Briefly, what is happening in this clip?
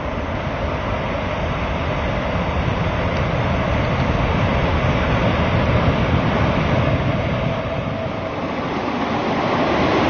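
Freight train coming round a curve, growing gradually louder.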